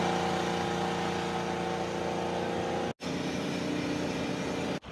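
Steady hum of a running engine or motor, an even set of low tones over a noisy haze; it drops out briefly twice where the footage cuts.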